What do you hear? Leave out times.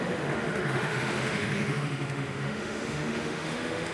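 A motor vehicle engine running nearby.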